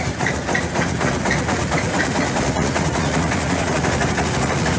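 The engine of a restored Jenbach portable air compressor running steadily, with a fast, even beat.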